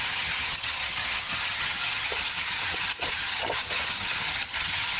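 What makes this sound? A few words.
frying pan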